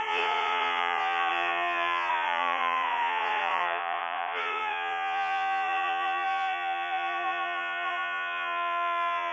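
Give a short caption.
A football commentator's drawn-out shouted goal cry, 'gooool', held in long loud notes whose pitch slides downward.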